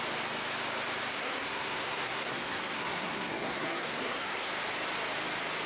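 Pressure washer jet spraying hard onto a wet concrete floor, a loud steady hiss of water, with the washer's pump and motor humming steadily underneath.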